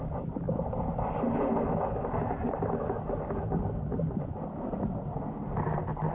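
Muffled underwater water noise picked up by a camera held in the water: a steady low rush with a few scattered small clicks.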